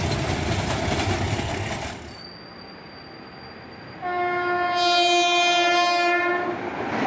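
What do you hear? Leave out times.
A passing train's steady rail noise.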